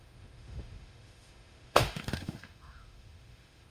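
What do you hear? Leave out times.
Heavy splitting maul striking wet, stringy firewood rounds.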